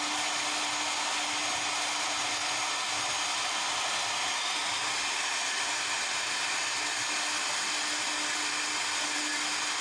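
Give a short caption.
Both spindles of a double-head CNC router running at once while their V-bits engrave a board: a steady, unchanging whir with a faint hum beneath it.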